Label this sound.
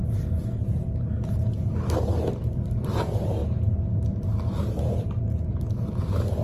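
hair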